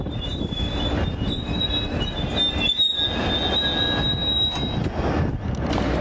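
NJ Transit passenger coaches rolling past with a high, steady wheel-and-brake squeal as the train slows into the station; the squeal dies away about four and a half seconds in as the train comes to a stop, leaving a low rumble.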